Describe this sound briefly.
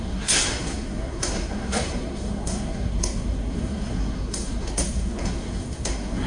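Metal clicks from a satellite dish's steel mounting bracket being handled and its bolts and fittings worked.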